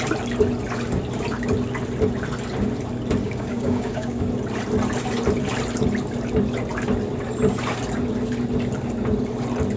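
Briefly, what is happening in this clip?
Maytag wringer washer agitating a load of clothes in soapy water: continuous sloshing and splashing over the machine's steady hum.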